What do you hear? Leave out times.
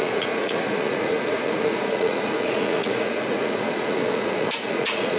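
Sharp metallic clicks of a click-type torque wrench on the flywheel bolts, coming irregularly, some singly and some in quick runs of two or three, as the bolts are brought up to torque. A steady hum runs underneath.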